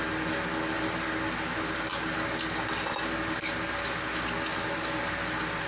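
Light clicks of a plastic spoon against plastic containers as sugar is scooped and measured, three sharp ones about two, three and three and a half seconds in, over a steady low hum.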